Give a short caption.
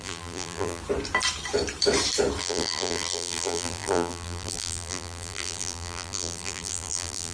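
Wooden chopsticks tapping, clicking and scraping against a ceramic plate as rice and food are picked up and shovelled toward the mouth, with denser scraping bursts a few times.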